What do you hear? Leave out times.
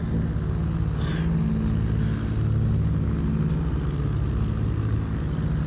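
Steady low rumble of race-car engines in the distance, their engine notes shifting up and down. A few light clicks and knocks of fishing tackle being handled on the kayak.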